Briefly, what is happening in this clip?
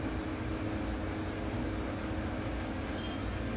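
Steady low rumble of a heavy vehicle's engine idling, with a constant hum over street noise.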